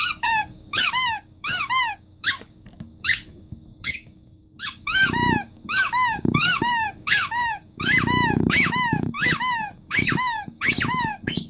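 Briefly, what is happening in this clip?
Rubber squeaky dog toy, a green starfish, squeezed over and over: quick runs of short squeaks, each rising and falling in pitch, with brief pauses between runs.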